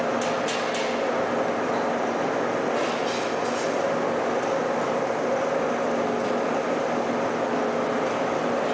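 Lead cathode casting machine running: a loud, steady mechanical din, with short sharp noises about half a second in, around three seconds in, and again near the end.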